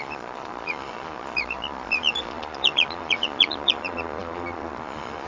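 Baby chick peeping: short high chirps, a few scattered at first, then a quicker run of louder peeps in the middle.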